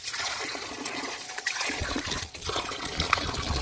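Water trickling and splashing from a cut PVC water line into the wet hole, a weak flow from low mains pressure, with small scattered clicks of hands working at the pipe.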